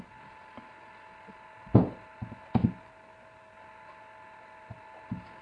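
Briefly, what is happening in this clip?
Scattered soft knocks and thuds of a wooden spatula against a glass bowl as sticky dough is scraped out onto flour.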